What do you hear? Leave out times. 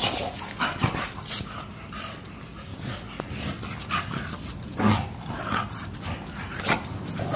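Two bully-breed dogs play-wrestling at close range: dog vocal noises and scuffling on concrete, with a few short, sharp louder sounds.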